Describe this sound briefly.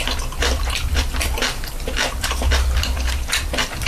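Close-up eating sounds of two people chewing and crunching a seafood stew with rice and kimchi: many short clicks and smacks.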